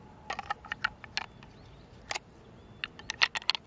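Irregular small, sharp clicks as a knife and fingers work through the flesh and shell of an opened large pearl mussel, with a quick run of clicks close together near the end.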